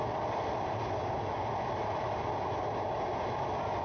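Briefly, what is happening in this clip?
Broad-gauge passenger train running over a steel truss bridge, heard from an open coach door: a loud, steady rumble and rush of wheels on the rails.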